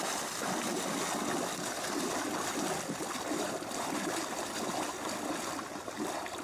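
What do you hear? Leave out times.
River water splashing and sloshing around a person's legs as he wades out, in uneven surges.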